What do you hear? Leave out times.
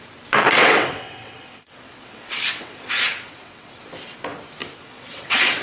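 Wood pieces and hand tools being handled on a bench: a handful of knocks and short scrapes.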